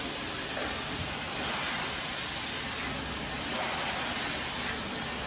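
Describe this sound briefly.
Handheld hair dryer blowing a steady hiss of air while hair is dried straight with a round brush, swelling a little now and then as the dryer is moved.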